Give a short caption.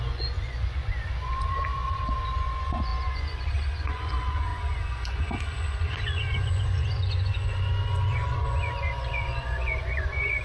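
Electric motor and propeller of a 48-inch Dave Boddington Tiger Moth RC biplane in flight, a steady pitched whine.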